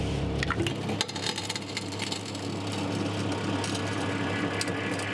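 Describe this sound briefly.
200-ton hydraulic press running as its ram bears down on a loudspeaker.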